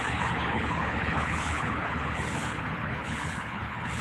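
Steady road traffic noise from a nearby road: an even rushing hiss over a low engine hum, with no single vehicle standing out.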